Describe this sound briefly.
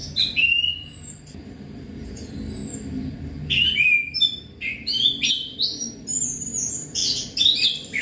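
Caged songbird singing a busy, varied run of sharp chattering notes and short whistles, many of them sliding down in pitch, in bursts with short pauses between.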